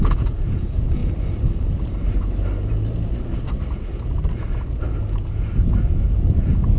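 Wind rumbling on an action camera's microphone during a bicycle ride, with faint scattered clicks and rattles from the bike.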